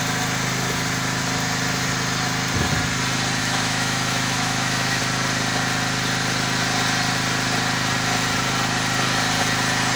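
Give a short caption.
A steady mechanical hum from a running machine, even in level throughout.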